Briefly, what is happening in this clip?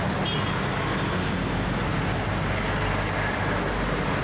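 Steady road traffic passing close by: vehicle engines and tyre noise.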